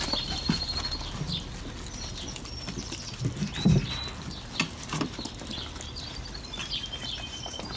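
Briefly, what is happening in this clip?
Five-week-old puppies eating chunks of raw meat.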